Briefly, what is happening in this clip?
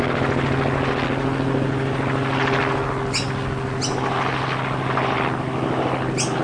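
Small DC motor and spinning rotor of a homemade marker-pen toy helicopter in flight.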